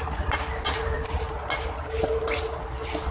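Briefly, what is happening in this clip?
Rice frying in a metal pan over a wood fire: a steady sizzle, with a metal utensil clinking and scraping against the pan as the rice is stirred.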